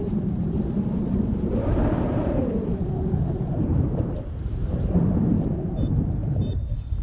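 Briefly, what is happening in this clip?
Wind buffeting the microphone.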